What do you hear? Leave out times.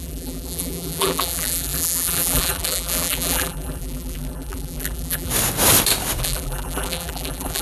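Tape being torn and pressed over the pins of a TV panel's connector, with irregular crinkling, rustling and small clicks.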